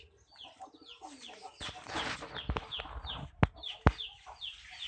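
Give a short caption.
Chickens peeping and clucking.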